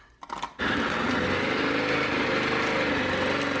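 Electric food processor motor running steadily for about three seconds, chopping frozen shrimp, then cutting off suddenly. A few light knocks come before it as the frozen shrimp drop into the chute.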